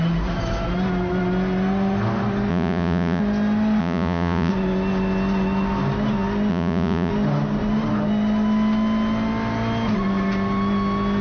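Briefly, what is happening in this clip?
Hyundai i30 N TCR race car's turbocharged 2.0-litre four-cylinder engine running hard, heard from inside the cockpit. Its note climbs steadily and jumps in pitch several times as gears change.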